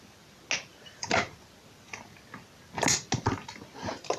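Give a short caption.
A big lump of thick slime being kneaded and folded by hand in a plastic tub to mix it: irregular short squelches and crackling pops with quiet gaps between them.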